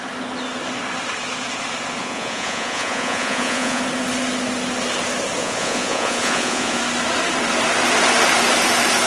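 Ski-tow boat's inboard engine running at speed, a steady hum under the rush of hull wake and the skier's spray. The rushing grows louder as the boat and skier pass close, loudest near the end.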